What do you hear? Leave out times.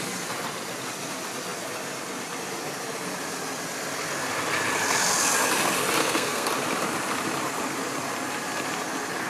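Electric model trains running on a model railway layout.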